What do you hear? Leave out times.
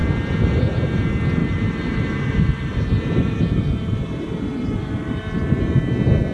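Radio-controlled NOTAR model helicopter's small engine whining as it flies past and climbs away.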